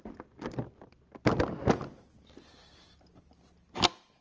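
Hard plastic knocks and clacks of Milwaukee PACKOUT organizer boxes being set down onto a stack, a handful of knocks in the first two seconds and one sharp, loud clack about four seconds in.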